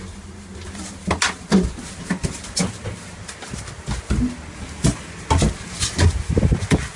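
Irregular thumps and knocks of footsteps and handling as someone walks through a boat's cabin, over a low steady hum that fades out about one and a half seconds in.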